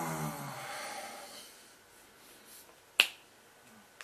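A man hums a thoughtful "hmm" for about a second, its pitch falling slightly, then breathes out softly. About three seconds in comes a single sharp finger snap, the loudest sound.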